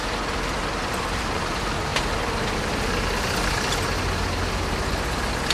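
A vehicle engine idling steadily, with two short clicks, one about one and a half seconds in and one near the end.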